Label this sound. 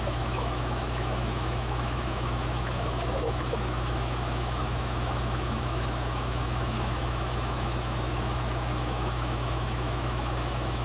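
water pump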